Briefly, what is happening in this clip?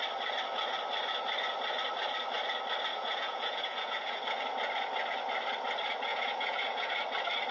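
Model Class 47 diesel engine sound from a DCC sound decoder, played through a small tablet speaker in a Bachmann model locomotive.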